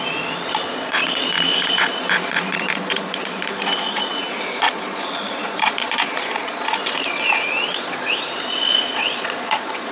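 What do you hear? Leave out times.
Plastic cable tie being threaded and pulled tight.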